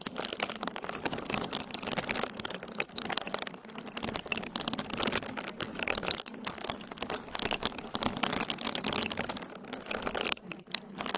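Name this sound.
crackle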